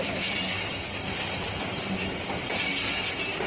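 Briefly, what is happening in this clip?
Passenger train coaches rolling slowly over yard tracks and points. The wheels clack irregularly over the rail joints above a steady rumble, and a high wheel squeal is held underneath.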